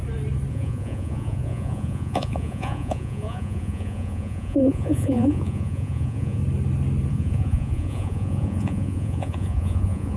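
Steady low background hum, with a faint click about two and a half seconds in and a brief voice-like sound about four and a half seconds in.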